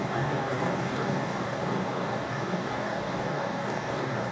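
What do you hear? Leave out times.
Metal lathe running while a form tool cuts a concave radius into the spinning workpiece: a steady drone of motor and gearing mixed with cutting noise.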